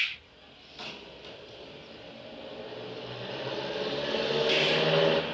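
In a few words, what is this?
car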